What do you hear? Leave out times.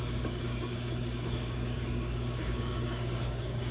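Steady low machine hum that holds one level throughout, with a couple of faint knocks.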